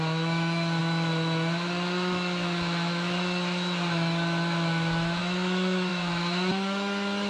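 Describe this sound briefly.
Small chainsaw running at high speed while cutting a rough-sawn board. Its steady whine sags in pitch and recovers several times as the cut loads the chain.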